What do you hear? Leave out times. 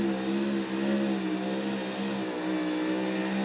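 Supercharged engine of a super modified 2WD pulling truck running at full throttle under the load of the weight sled.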